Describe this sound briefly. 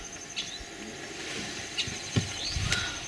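African wild dogs giving short, high, squeaky twittering calls while feeding at a kill, over a steady high insect trill.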